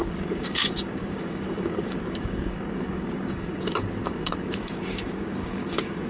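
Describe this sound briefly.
Plastic Lego bricks being handled and pressed together: scattered sharp clicks and light scraping, over a steady low hum.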